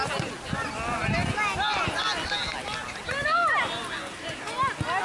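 Distant shouts and calls of players and spectators during a football match, with a couple of sharp knocks, the first about half a second in.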